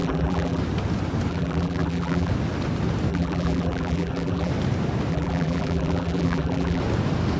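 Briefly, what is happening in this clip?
Steady rain mixed with ocean wind and surf: an even, unbroken wash of noise, heaviest in the low range.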